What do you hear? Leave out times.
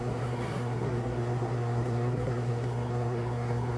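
Steady low machine hum with fan-like rushing, typical of a running commercial smoker.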